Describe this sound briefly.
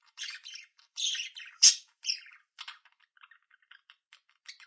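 Budgerigars' warbling chatter, running on without a break and studded with sharp chirps and squawks.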